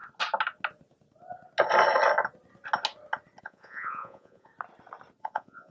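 A small knife scraping chopped tomatoes off a miniature wooden cutting board onto a small ceramic plate: a few sharp taps and clicks, a longer scrape about one and a half seconds in, then more taps.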